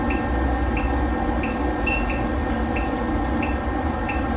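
PCT200i CT test set running its automatic test: short, faint high-pitched beeps, about three every two seconds, over a low steady electrical hum.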